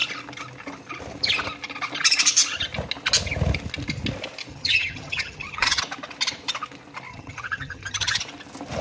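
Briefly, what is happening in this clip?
A flock of budgerigars chattering and squawking continuously.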